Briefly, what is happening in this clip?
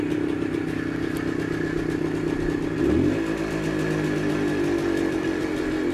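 Minsk 125's single-cylinder two-stroke engine running steadily.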